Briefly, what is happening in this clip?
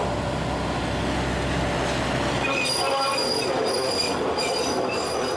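Hi-Mo 180 diesel railbus pulling out and running close past: engine rumble and rolling noise.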